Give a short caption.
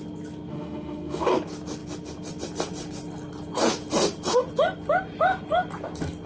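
Eating with a fork from a ceramic plate: scattered clinks and taps of the fork on the plate.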